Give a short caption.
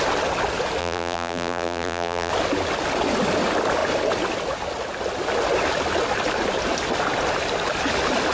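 A fast-flowing stream rushing over rocks.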